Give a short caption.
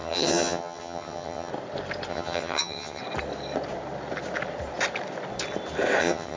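Close-up eating sounds: noodles in spicy soup slurped from a ceramic bowl, several times, with chewing, and chopsticks and a metal spoon clicking and clinking against the bowl.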